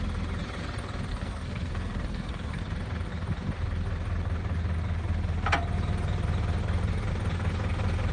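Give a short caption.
1996 John Deere 3200 tractor's diesel engine running, mostly at idle.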